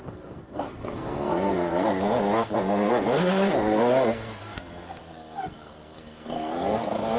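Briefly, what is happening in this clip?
Mini enduro dirt bike engine revving hard and backing off over and over, its pitch climbing and dropping as the rider accelerates and shifts. It is heard close up from the rider's helmet.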